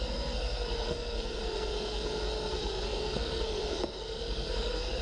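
Cordless drill running fast and steady, turning a windshield cut-out winder that draws the cutting wire through the urethane holding the windshield. It makes a steady whine.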